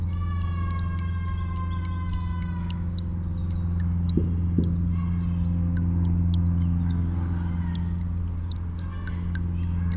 Colchester, Colchester, Essex, UK - Water dreaming in a stream
River dripping in a forest, around 3pm - quiet (ish) winter day in december, just after christmas.